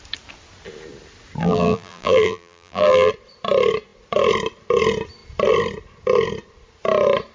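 Fallow deer buck giving its rutting call, the groan: starting about one and a half seconds in, a regular run of about nine short, deep calls, roughly one and a half a second.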